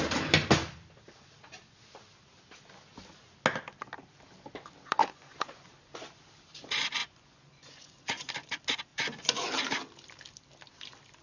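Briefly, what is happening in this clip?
A utensil clinking and knocking against a cooking pot as vegetables are added to a stew.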